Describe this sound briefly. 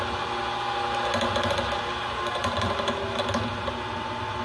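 Small benchtop milling machine's spindle motor running steadily with a whining hum while a drill bit is fed into a steel pin to drill a grease passage.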